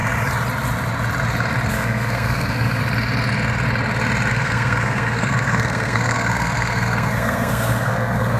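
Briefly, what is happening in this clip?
Bizon Z040 combine harvester running steadily as it harvests, with a constant low tone under an even mechanical noise.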